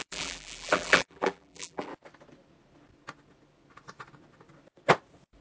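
Clear acrylic perfume stand clicking and tapping as its pieces are handled and set down on a desk: a quick run of sharp taps in the first two seconds, a few lighter clicks after, and one louder clack about five seconds in. A steady hiss fills the first second.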